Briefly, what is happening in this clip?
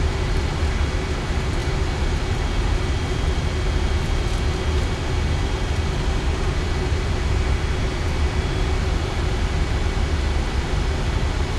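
Steady in-flight noise on an Airbus A320 flight deck during descent: a deep, even rumble with a faint steady hum and a few thin tones above it.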